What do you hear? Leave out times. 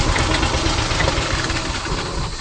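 Golf cart running as it is driven.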